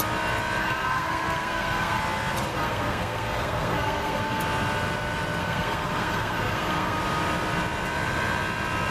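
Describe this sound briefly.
Lamborghini Super Trofeo race car's V10 engine heard from inside the cockpit, accelerating at full throttle out of a corner and up through the gears. The pitch climbs in each gear and drops back at each upshift, about four upshifts, with each gear pulling longer and slower than the last.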